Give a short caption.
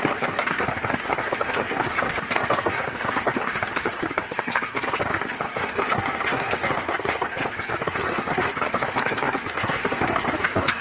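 Heavy hail mixed with rain falling, a dense, steady patter of countless small impacts on the ground and nearby surfaces.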